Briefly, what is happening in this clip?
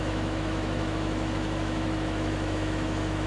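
Bobcat T300 tracked skid steer's turbo diesel engine running steadily under the operator.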